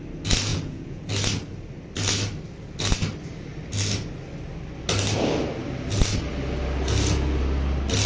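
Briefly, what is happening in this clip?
Stick arc welding on steel tubing.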